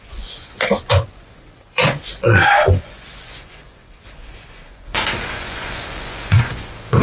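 Gaming chair parts being handled while the seat and back are lifted onto the base: scattered knocks and clicks, a short breathy vocal sound about one and a half seconds in, and a steady rustling over the last three seconds with a few more clicks.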